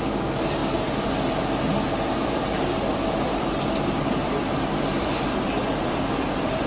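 Steady whir of a Lumenis LightSheer Duet hair-removal laser system running in ready mode with its vacuum set to medium, its fan and pump running evenly.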